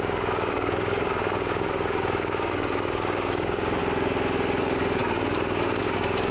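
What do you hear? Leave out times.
Single-cylinder petrol engine, an 11 hp Honda-type, running steadily as it drives the hydraulic gear pump of a homemade mini excavator while it digs.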